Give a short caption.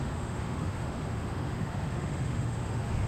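The B-29 Superfortress's four Wright R-3350 radial engines are heard as a steady low rumble while it taxis in the distance. Insects chirp steadily over it.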